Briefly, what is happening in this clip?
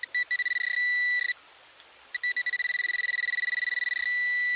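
Garrett Pro Pointer pinpointer sounding its high-pitched alert as its tip is brought to a one-pence coin. There are three bursts.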